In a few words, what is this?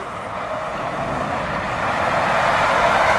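freight train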